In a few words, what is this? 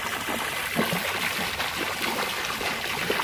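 water jet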